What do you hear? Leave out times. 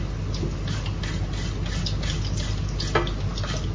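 Batter-coated shrimp deep-frying in oil in a stainless steel wok: a steady sizzle.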